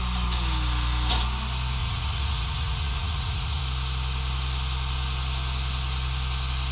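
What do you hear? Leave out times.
New Way rear-loader garbage truck cycling its hydraulic packer: the truck's engine idles steadily under a hydraulic whine that slowly falls in pitch.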